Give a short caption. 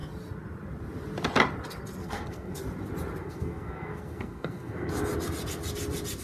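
Wooden axe handle being smoothed by hand with a file and sandpaper.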